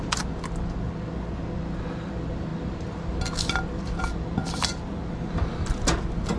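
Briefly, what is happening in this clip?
Metal tongs clicking and scraping against a smoker's grill grate as smoked fish are lifted off and set on a plate.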